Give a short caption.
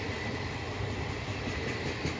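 Trenitalia E.464 electric locomotive and its regional train running through the station.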